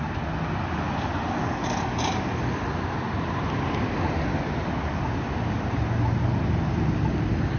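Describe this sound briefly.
Road traffic with cars driving past and pulling away.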